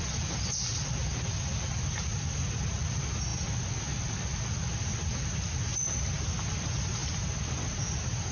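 Forest ambience: a steady, high-pitched insect drone with a few short, high bird chirps, the loudest about half a second in and another about five and a half seconds in.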